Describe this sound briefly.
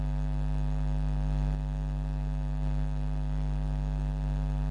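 Steady electrical mains hum with many harmonics and no change in pitch.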